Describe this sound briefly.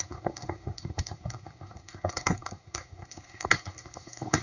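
Toy steam engine's boiler heating over its burner, giving faint, irregular ticking and crackling with no steady rhythm; the engine is not yet running.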